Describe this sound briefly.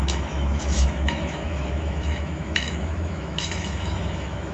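Light, scattered clicks and taps of a plastic drinking straw and a kitten's paws on a ceramic tile floor as the kitten bats and chases the straw, over a steady low hum.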